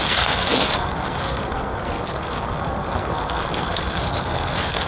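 Steady outdoor background noise, an even hiss with a low rumble, that starts abruptly, with brighter rustling in the first second.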